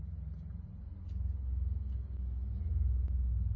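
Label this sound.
car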